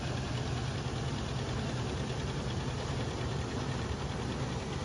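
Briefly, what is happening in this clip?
John Deere tractor with a mounted 237 corn picker running steadily while picking corn, its engine drone and the picker's machinery sounding together; the onlooker takes the tractor for a two-cylinder model.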